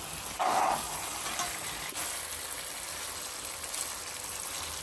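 Quail roast with boiled quail eggs sizzling gently in a nonstick frying pan as a spatula stirs it, with one short louder scrape about half a second in.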